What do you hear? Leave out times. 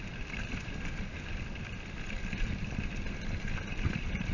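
Steady rumble and rattle of a mountain bike rolling fast down a rough gravel road, with wind buffeting the microphone.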